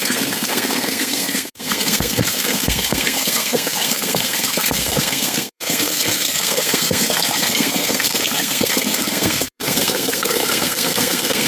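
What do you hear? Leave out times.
Water running steadily from a bamboo pipe spout, splashing onto wet logs and into a plastic basin, with scattered small knocks of a knife and hands as a bamboo shoot is washed and peeled.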